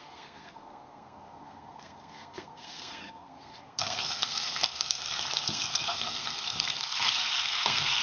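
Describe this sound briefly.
Diced zucchini and bell pepper sizzling in olive oil in an enamel saucepan as they are stirred with a silicone spatula. A few light knife taps on a wooden board come first.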